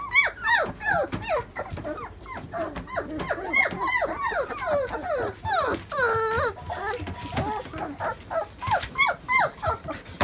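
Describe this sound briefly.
A litter of one-month-old doodle puppies whining and yipping almost without pause: many short, high calls that bend in pitch.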